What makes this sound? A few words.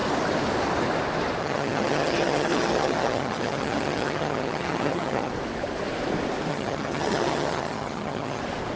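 river rapids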